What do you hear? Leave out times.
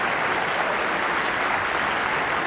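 Audience applauding steadily.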